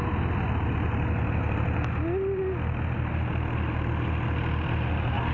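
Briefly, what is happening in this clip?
Diesel farm tractor engines running steadily under load while pulling rear levelling blades through sandy soil.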